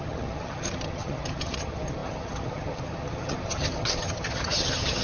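Hand sewing: faint scattered clicks and rustles of a needle and thread working through fabric, with a brief scratchy hiss about four and a half seconds in as the thread is drawn through.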